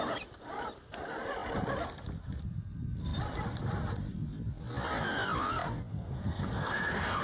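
Gelände II scale RC crawler with a Defender 90 body climbing over rocks, its electric motor and gearbox whining, the pitch rising and falling with the throttle. It is loudest in the second half, with the wavering whine strongest about five seconds in and again near the end.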